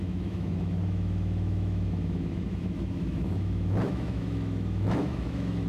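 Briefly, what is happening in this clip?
Freshly rebuilt Chevy 383 stroker small-block V8 running through a 3-inch stainless exhaust.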